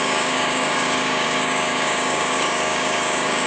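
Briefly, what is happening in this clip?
Small airbrush compressor running with a steady hum, under the hiss of air spraying from the airbrush.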